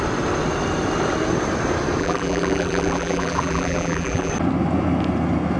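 Off-road 4x4 working through deep mud: steady engine and tyre noise. About four and a half seconds in there is an abrupt change to a deeper, heavier engine rumble.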